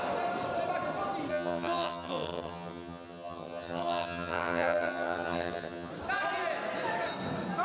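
Indistinct shouting from several men, overlapping voices echoing in a large hall.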